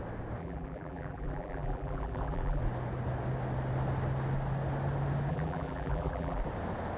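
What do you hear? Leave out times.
Daihatsu Feroza 4x4 driving on a dirt and gravel road: its four-cylinder engine runs steadily under tyre noise on gravel and wind rush.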